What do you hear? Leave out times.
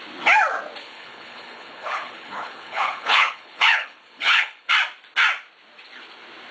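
Pembroke Welsh Corgi puppy barking in high yaps.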